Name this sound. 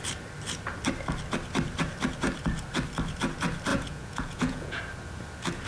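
felting needle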